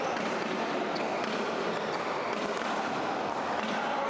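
Badminton play in a sports hall: sharp racket strikes on the shuttlecock and scattered impacts over a steady, loud din of play from the surrounding courts.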